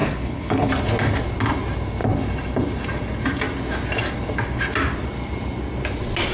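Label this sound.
spoon and pot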